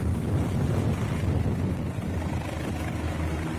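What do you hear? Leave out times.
OH-58D Kiowa Warrior helicopter taking off: the rotor and turboshaft engine run loud and steady as it lifts from the hover and climbs away overhead.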